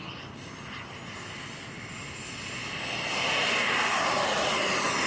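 Radio-controlled model jet's turbine whining as it flies past. The sound grows louder from about two and a half seconds in, and its pitch falls as it passes.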